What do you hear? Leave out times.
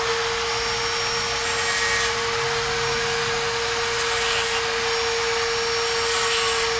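Handheld electric angle grinder running steadily with a constant whine.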